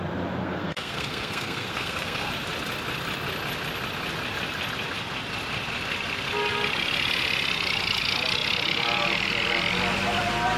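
Large buses running at a busy bus terminal, with traffic and people's voices mixed in. Near the end an engine note rises in pitch.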